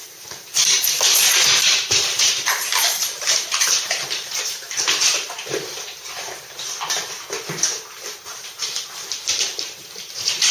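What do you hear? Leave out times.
A dog whimpering and whining.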